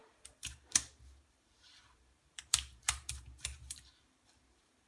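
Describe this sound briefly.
Irregular sharp taps and clicks of a filleted fish being handled on a bamboo cutting board, in small clusters, with low rumbling bumps between them.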